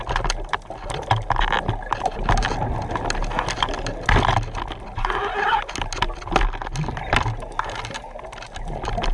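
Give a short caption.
Underwater sound of a scuba diver breathing through a regulator.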